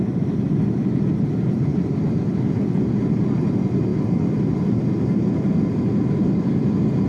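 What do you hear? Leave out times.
Steady cabin roar of a Boeing 747-8 heard from a window seat: its four GEnx engines and the airflow over the wing, with the flaps extended for approach. A faint steady whine runs over the roar.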